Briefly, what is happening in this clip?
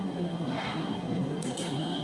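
Steady low background hum with a handful of faint sharp clicks from a computer mouse, some of them in quick pairs.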